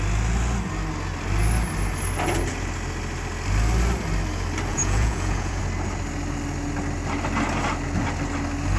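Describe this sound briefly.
Side-loading garbage truck collecting wheelie bins: its diesel engine running and swelling as it pulls forward and works the hydraulic lifting arm.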